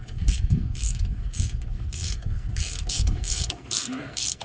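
GearWrench ratcheting wrench clicking in short bursts, one on each back-swing and several a second, as it runs down the bolts of a PTO on the transmission, with dull knocks of the wrench and hands on the housing.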